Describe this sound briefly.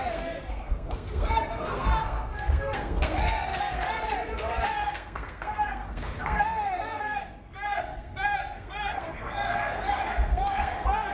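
Many voices shouting over one another, a fight crowd and cornermen yelling at the fighters, with occasional sharp thuds from the bout in the cage.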